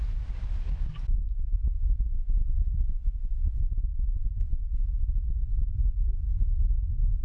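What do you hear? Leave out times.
Wind buffeting the microphone: a loud, uneven low rumble with crackles.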